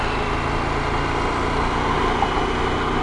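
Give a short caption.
Harley-Davidson Pan America's V-twin engine running under wind and road noise as the motorcycle rides at speed.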